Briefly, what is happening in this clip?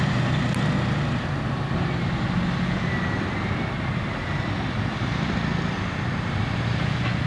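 Diesel engines of a Caterpillar 631G wheel tractor-scraper and a bulldozer working.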